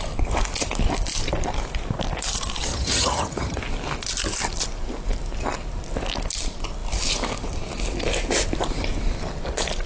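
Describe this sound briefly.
Chewing and crunching of pan-fried dumplings with crisp browned crusts: an irregular run of crisp crackles and bites.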